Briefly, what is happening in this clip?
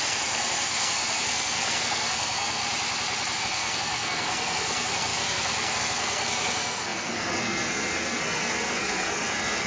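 Sawmill band saw running steadily under its drive engine, the blade cutting lengthwise through a bayur (Pterospermum javanicum) log.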